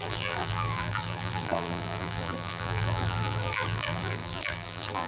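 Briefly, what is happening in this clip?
Cambodian native village chickens clucking, with scattered short calls throughout.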